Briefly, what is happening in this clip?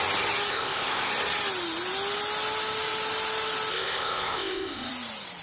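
Ryobi corded drill in hammer mode boring into a masonry wall: a loud, steady motor whine.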